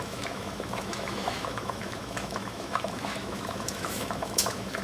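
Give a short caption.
Pot of bamboo-shoot soup boiling: steady bubbling with scattered sharper pops.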